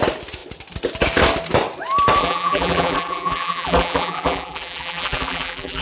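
Fireworks display: aerial shells bursting into crackling stars, a dense, irregular run of sharp pops and crackles. A steady high tone is held for about a second and a half near the middle.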